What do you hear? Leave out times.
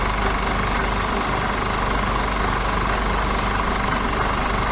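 Film projector running steadily, its mechanism clattering rapidly over a constant hum and hiss.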